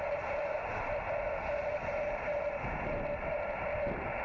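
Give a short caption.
Transceiver speaker giving steady receiver hiss with a rough Morse-code tone keyed on and off through it: a 10 GHz CW signal arriving by rain scatter. Wind rumbles on the microphone underneath.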